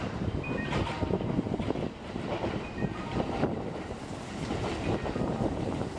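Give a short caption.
Kintetsu limited express train running through the station at speed without stopping: the steady rush and rumble of the cars passing close by, with rapid clatter from the wheels on the rails.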